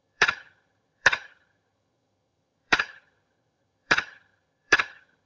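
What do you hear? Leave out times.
Pistol-caliber carbine firing five shots at targets: a pair, a single shot.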